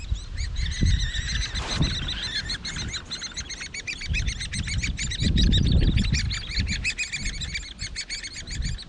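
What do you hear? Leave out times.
Hairy woodpecker nestlings begging inside the nest cavity.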